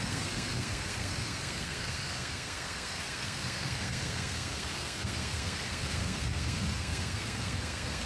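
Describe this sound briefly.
Thunderstorm.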